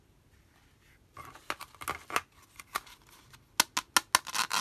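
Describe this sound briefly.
Fingernails tapping on hollow pink plastic toys, a toy hair dryer and a toy handbag, in quick runs of sharp clicks with short pauses between.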